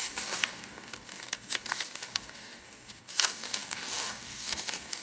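Paper and card rustling and crinkling as the pages and fold-outs of a handmade junk journal are handled and turned, with scattered small clicks and taps.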